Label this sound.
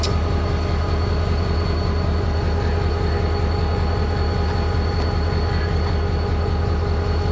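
diesel locomotive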